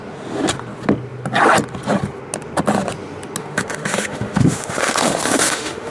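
A cardboard trading-card box and its plastic-cased contents being handled: scraping and rubbing noises, longest about four and a half seconds in, with a few light clicks.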